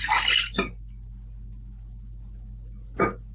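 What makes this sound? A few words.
pouring liquid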